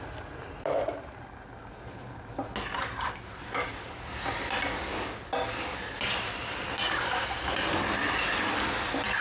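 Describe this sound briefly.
A metal spoon clinking and scraping against a stainless steel pot as rice is stirred in vegetable broth.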